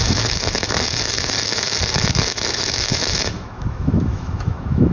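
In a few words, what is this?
welding arc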